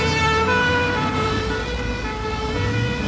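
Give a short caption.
Ambulance siren sounding, its tone stepping back and forth between pitches, over the rumble of the vehicle's engine.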